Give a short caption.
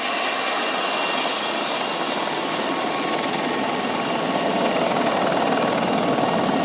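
Mosquito XET kit helicopter's turbine engine and main rotor running as it hovers and sets down on its skids: a steady turbine whine over rotor noise.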